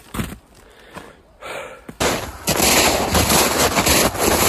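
Heavy, out-of-breath breathing. About two seconds in comes a loud, continuous crunching and scraping of snow close to the microphone, broken by irregular sharp cracks.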